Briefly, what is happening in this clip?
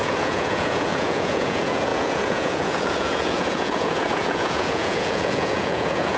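Freight cars of a mixed freight train (tank cars, boxcars and covered hoppers) rolling past close by: a steady, loud rumble and clatter of steel wheels on the rails.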